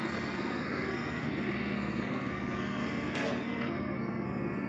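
An engine running steadily at one speed, a low, even drone.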